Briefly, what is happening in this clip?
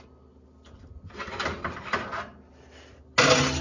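Clinks and rattling of a glass baking dish being set onto a wire oven rack.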